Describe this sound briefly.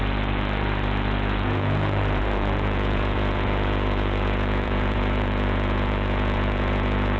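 A steady, many-toned electrical buzz that does not change in pitch or loudness, carried on the audio of an analog FPV video feed while the quadcopter sits still on the ground.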